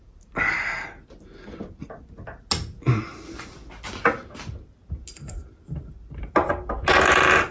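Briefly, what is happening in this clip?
Metal-capped plastic cooker control knobs clicking and clattering as they are pulled off the range and set down one by one on a stone worktop.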